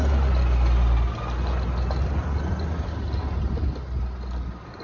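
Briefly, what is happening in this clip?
Kenworth T800 CNG day-cab semi tractor driving up and slowing to a stop close by, its natural-gas engine running.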